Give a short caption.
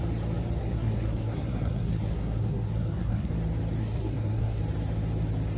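Cessna 172P's four-cylinder piston engine and propeller droning steadily, heard inside the cabin during the approach to landing.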